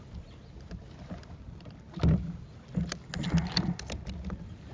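Double-bladed paddle strokes from a Jackson Kilroy fishing kayak: the blades splash in the water, with sharp knocks about two seconds in and a cluster of them around three and a half seconds in. A low rumble of wind on the microphone runs underneath.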